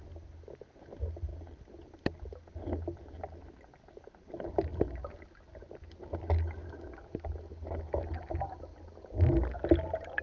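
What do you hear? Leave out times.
Muffled underwater noise heard through a camera housing: irregular low rumbles and bubbling.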